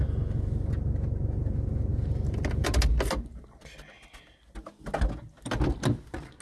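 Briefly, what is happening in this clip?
Car engine running, heard from inside the cabin.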